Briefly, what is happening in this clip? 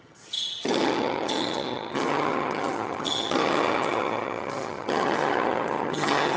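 Tennis rally on a hard indoor court.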